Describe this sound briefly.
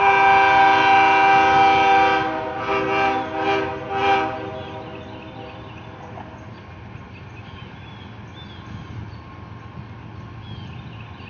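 Freight locomotive air horn, on a CSX ES40DC, sounding a series of blasts as the train approaches.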